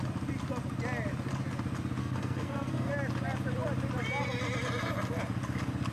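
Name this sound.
horse hooves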